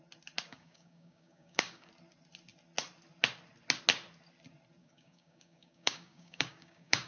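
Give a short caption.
Wood logs burning in a fireplace, crackling with sharp, irregular pops and snaps, some much louder than others, over a faint steady hum.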